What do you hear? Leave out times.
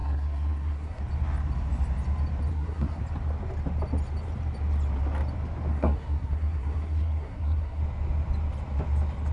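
Heavy diesel earthmoving equipment (dump trucks and bulldozer) running steadily with a deep rumble.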